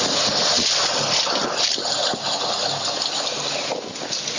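Steady rush of water from a partly frozen waterfall, with light knocks or crunches scattered through it.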